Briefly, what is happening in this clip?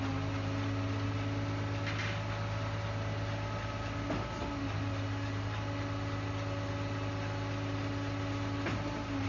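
Concrete mixer truck's diesel engine running steadily at a constant pitch.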